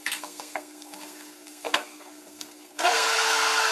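A few light knocks as the blender jar is handled and set on its base, then about three seconds in a National electric blender's motor switches on and runs at a steady pitch, beating a thick cake batter of ghee, sugar and egg.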